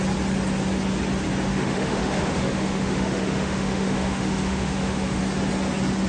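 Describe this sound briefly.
Steady drone of a commercial kitchen's exhaust hood fan running, with a constant low hum under a hiss.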